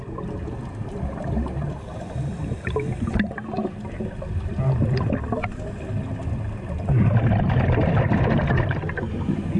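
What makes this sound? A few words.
scuba bubbles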